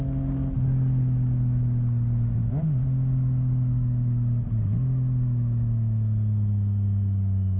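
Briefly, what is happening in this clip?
Yamaha Tracer 900 GT's 847 cc three-cylinder engine through an Akrapovic titanium exhaust with the dB killer removed, heard onboard while riding.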